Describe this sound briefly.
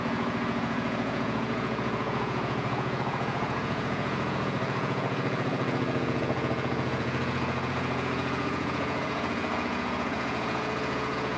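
Scattered light clicks and knocks.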